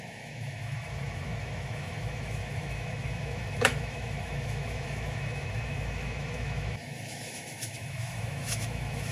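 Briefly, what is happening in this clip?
Tomato sauce simmering in a frying pan on a gas stove under a steady low rumble, with a few sharp pops.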